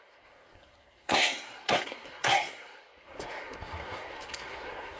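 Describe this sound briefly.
Gunshots from a 9mm Glock 34 pistol fired in strings.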